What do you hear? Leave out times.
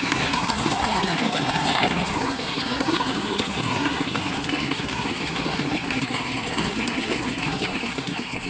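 A rocky stream rushing and splashing over stones, a steady stream of water noise.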